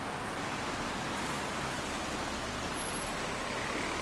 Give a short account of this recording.
Fullmoon on Istanbul, nightwalk from Fulya through Şişli to Nışantaşı. Part I